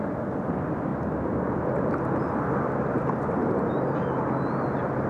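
Steady outdoor rushing noise, with a few faint chirps about three and a half seconds in.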